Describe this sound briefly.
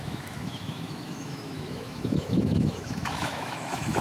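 A trout splashing at the water's surface.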